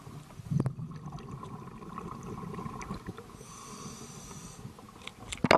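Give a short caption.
Muffled underwater noise picked up through an action camera's waterproof housing: stretches of low rumbling, gurgling water sound broken by many sharp clicks and knocks against the housing.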